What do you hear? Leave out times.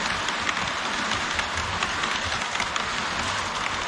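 HO scale model trains, an E5 series Shinkansen and an EH200-hauled freight train, running on KATO Unitrack viaduct track, their wheels giving a steady rattling hiss.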